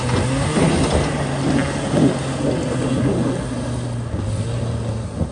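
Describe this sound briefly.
Jeep engine pulling steadily under load as it crawls up a rocky trail, with a scattered crackle and knock of tyres over loose rock and gravel.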